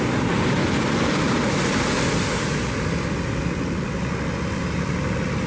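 Surf washing onto the beach, swelling about a second or two in and then easing, with a steady low engine hum underneath.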